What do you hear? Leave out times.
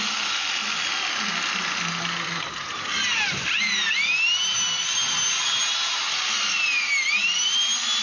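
Electric drill spinning a bit inside the cylinder of a Yamaha R1Z250 two-stroke engine, cleaning the seized cylinder. Its whine swoops up and down again and again as the speed changes.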